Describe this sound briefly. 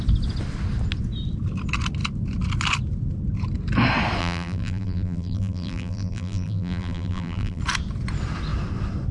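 Irregular rustling, crunching and scraping of a nylon landing net and fishing mat being handled as a caught carp is pulled free of the mesh, with a few sharper clicks and a steady low rumble underneath.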